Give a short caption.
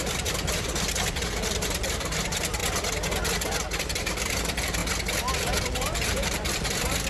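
A steady engine running at low power throughout, with no change in pitch or level, and voices in the background.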